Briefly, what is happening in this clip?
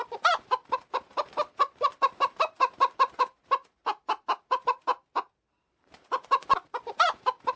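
Domestic chickens clucking.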